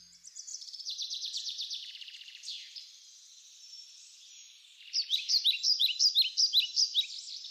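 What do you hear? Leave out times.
Songbirds singing: repeated phrases of quick, high chirps, loudest in three bursts.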